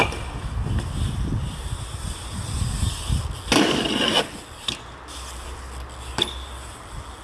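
BMX bike riding a concrete skatepark: tyres rolling with a low rumble, a sharp clack as the bike hits a metal rail, then a half-second scraping grind along a ledge, followed by two more short clacks of the bike landing.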